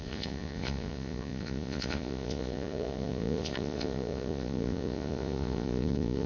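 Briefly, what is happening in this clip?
A motor vehicle engine running with its pitch slowly rising and falling, along with a few sharp metallic clinks.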